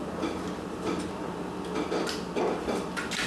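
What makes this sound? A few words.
plastic panel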